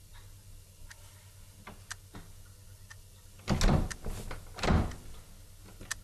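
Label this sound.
thud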